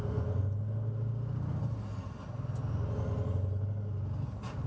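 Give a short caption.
Scania R500 V8 truck engine with loud exhaust pipes, heard from inside the cab while driving.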